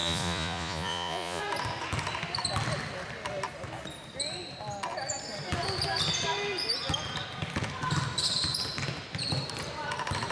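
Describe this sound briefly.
Live basketball game in a large gym: a basketball bouncing on a hardwood court, sneakers squeaking in short high chirps, and indistinct shouts from players and coaches.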